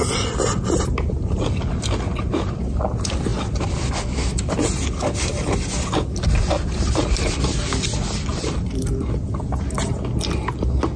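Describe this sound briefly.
A person chewing and biting a mouthful of rice and grilled pork close to the microphone, with small clicks and scrapes of a plastic fork and spoon against the food container.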